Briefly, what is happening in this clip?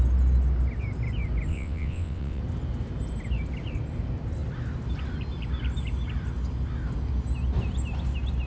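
Wild birds singing outdoors: repeated short phrases of rapid notes, several in a row, with thin high chirps over a steady low rumble.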